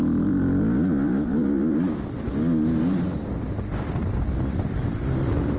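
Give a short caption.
Husqvarna FC 250's single-cylinder four-stroke motocross engine, heard from on the bike, running hard and rising and falling in pitch again and again as the throttle is worked through the gears.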